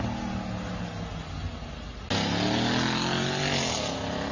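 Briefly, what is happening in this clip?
Mercedes-Benz GLS500 (X166) twin-turbo V8 accelerating through an aftermarket valved cat-back exhaust with sport resonator.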